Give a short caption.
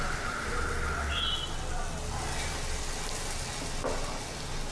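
Urad dal vada deep-frying in hot oil in a kadhai: a steady sizzle.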